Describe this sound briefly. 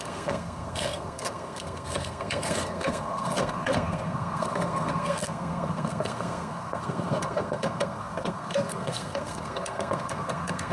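Hard plastic clicks, snaps and knocks as the plastic front housing and clear lens of a GM truck instrument cluster are handled and pressed into place over its back housing, the clips catching.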